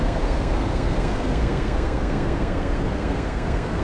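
Steady rushing of river water pouring over a low dam.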